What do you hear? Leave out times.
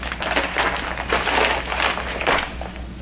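Packaging rustling and crinkling as plastic-wrapped packs of hair are handled and lifted out of a cardboard shipping box, with scattered sharp clicks and knocks.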